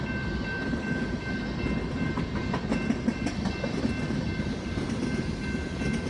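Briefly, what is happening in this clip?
Empty coal hopper cars rolling past.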